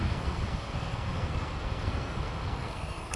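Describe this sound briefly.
Wind rushing over the microphone and road rumble from a Teverun Fighter 11 electric scooter in motion, with a faint electric motor whine whose pitch slowly rises and falls with speed.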